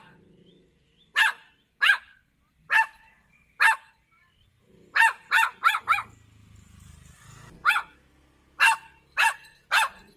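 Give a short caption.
Small poodle barking over and over: short, high-pitched yaps, often in quick runs of two to five, with brief pauses between runs and one longer lull a little past the two-thirds mark.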